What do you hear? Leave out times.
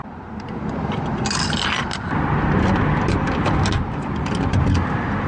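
Keys jangling and sharp metal clicks as a key is worked in a brass doorknob lock and deadbolt to unlock a front door, over a steady background noise.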